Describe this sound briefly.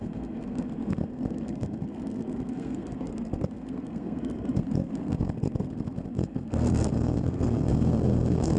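Wind buffeting the microphone of a camera mounted on a road bike, over the hum of road-bike tyres rolling on asphalt while riding in a group.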